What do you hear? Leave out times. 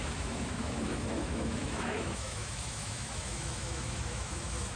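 Pressure washer jetting water onto a car's painted body: a steady hiss of spray over the low hum of the pump motor.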